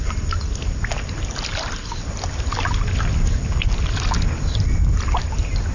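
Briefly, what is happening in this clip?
Kayak moving through shallow weedy water: faint water swishes and small splashes against the hull and paddle.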